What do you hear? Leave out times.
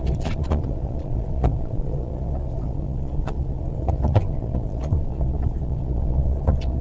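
Wooden spoon stirring grated soap in hot water in a metal pot, with irregular light scrapes and clicks as the spoon knocks the pot, over a steady low rumble.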